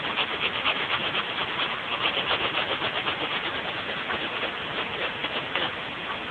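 Pencil point scratching on paper in quick, short shading strokes, faint.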